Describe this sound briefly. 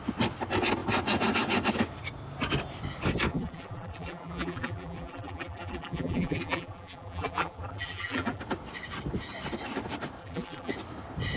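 Hands working in a truck's engine bay: wires and plastic parts rubbing, clicking and rattling.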